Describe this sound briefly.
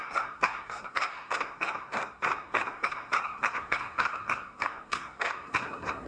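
Salt grains sprinkled over squash halves on a metal sheet pan, a few short hissing patters.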